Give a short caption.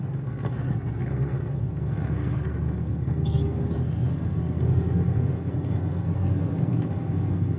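Car driving.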